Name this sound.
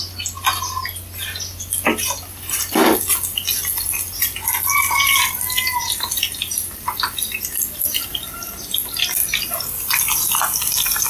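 frying oil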